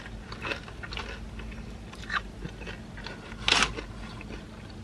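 Close-up chewing of tortilla chips, with scattered small crunches and one louder crackle about three and a half seconds in.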